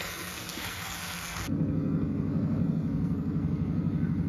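A steady hiss, with faint stirring sounds from the clay pot, cuts off abruptly about one and a half seconds in and gives way to a steady low machine hum.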